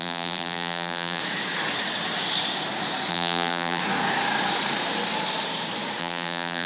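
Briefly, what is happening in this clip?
Several small go-kart engines running around an indoor track, the sound rising and falling in waves as karts pass.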